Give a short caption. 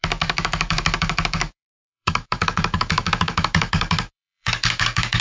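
Typing on a stock Redragon K668 full-size mechanical keyboard with its red switches and thin shine-through keycaps.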